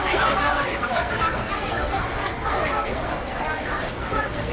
霧峰公有零售市場, Taichung City - traditional market
traditional market, traffic sound, vendors peddling, Binaural recordings, Sony PCM D100+ Soundman OKM II
Taichung City, Taiwan, 19 September 2017, ~10:00